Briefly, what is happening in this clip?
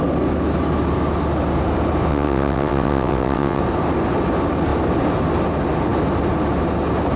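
Airliner cabin noise in flight.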